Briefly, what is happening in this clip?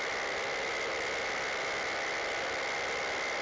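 Paramotor engine and propeller running steadily in flight: a loud, unchanging drone with a constant high-pitched whine.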